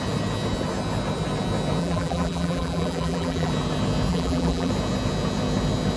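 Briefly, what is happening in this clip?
Atlant 45Y82 front-loading washing machine going into its first spin: after a few clicks a steady hum sets in while the water drains.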